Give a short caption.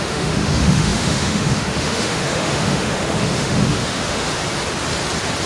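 Steady heavy rain with low rolling thunder.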